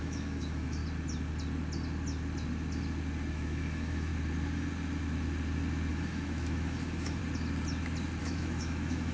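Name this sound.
tractor engine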